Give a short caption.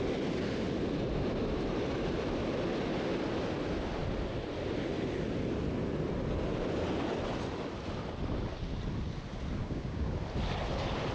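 Ocean surf breaking and washing up the beach, with wind buffeting the microphone; the rush eases briefly a couple of times between waves.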